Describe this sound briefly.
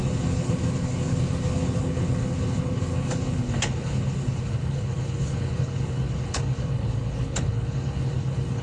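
Combine running while its unloading auger empties shelled corn into a grain cart: a steady engine and auger drone.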